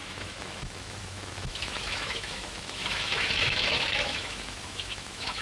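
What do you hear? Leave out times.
Crackling hiss of an old 1930s optical film soundtrack, sprinkled with small clicks.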